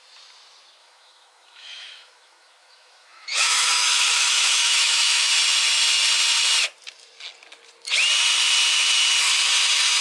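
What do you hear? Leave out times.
Handheld electric power tool working wood.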